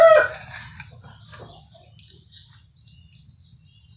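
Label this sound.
rooster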